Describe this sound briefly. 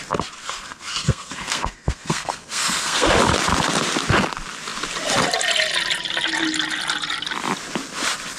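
Jetboil camp stove and its fuel canister being handled and set up: a string of sharp clicks and knocks of metal and plastic parts.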